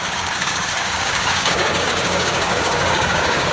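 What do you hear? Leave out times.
Kubota DC105X rice combine harvester's diesel engine running steadily while it cuts rice.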